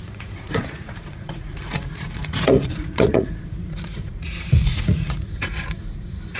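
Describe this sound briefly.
A length of PVC pipe being handled and pushed down through a hole in a wooden floor into a water-filled pit, to gauge the depth of standing water. Scattered knocks and scrapes of plastic against wood sound throughout.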